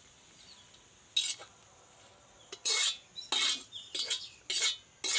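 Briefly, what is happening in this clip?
Metal spatula scraping a kadai (Indian frying pan) to empty fried moringa seeds into a stone grinder.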